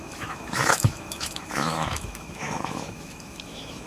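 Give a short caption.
A boxer puppy and another puppy play-fighting.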